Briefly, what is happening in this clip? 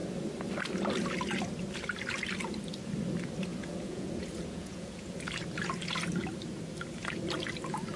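Hands splashing in a stone water trough, rinsing wild mushrooms, with scattered splashes and drips of water falling back into the trough, over a steady low background noise.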